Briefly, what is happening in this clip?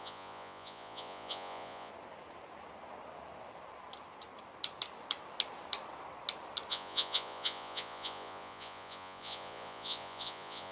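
Light, irregular metallic clicks and taps as a metal mate straw (bombilla) is struck across the bottle caps, metal beads and wire coils of a handmade sound picture.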